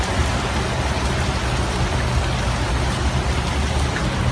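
Heavy rain falling steadily on pavement and lawn, an even hiss with a low rumble underneath.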